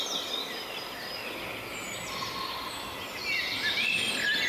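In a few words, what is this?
songbird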